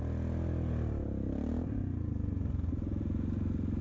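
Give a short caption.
Yamaha Grizzly 700 ATV's single-cylinder engine running on a trail ride, its pitch rising and falling with the throttle.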